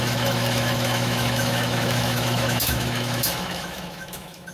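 Metal lathe running with a steady motor hum, then two sharp clicks about three seconds in, after which the hum stops and the lathe winds down to a stop.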